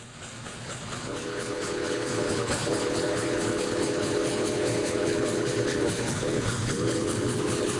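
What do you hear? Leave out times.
Steam locomotive with a chime whistle sounding several notes at once.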